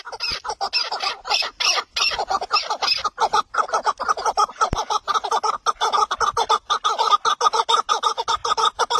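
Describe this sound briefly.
Chukar partridges calling in a rapid, continuous run of chattering notes.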